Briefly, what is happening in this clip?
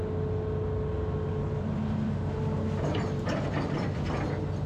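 Amphibious excavator's diesel engine running steadily, with a hydraulic whine that rises in and drops out as the boom and bucket work.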